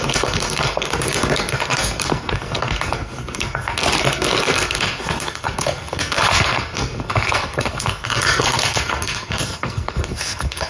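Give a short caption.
French bulldog puppies chewing and batting an empty plastic water bottle, the plastic crinkling and clattering in quick, irregular clicks.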